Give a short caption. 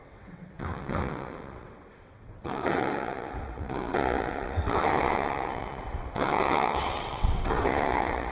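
Squash rally.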